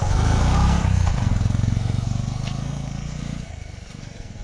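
Motorcycle engine running with a rapid low throb that grows fainter and dies away about three and a half seconds in.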